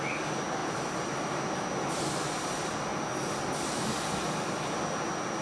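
R46 subway car running on the rails as it slows into a station, a steady rumble of wheels and running gear with a thin steady high whine and a few brief hissing swells.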